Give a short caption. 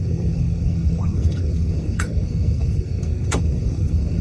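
A steady low hum.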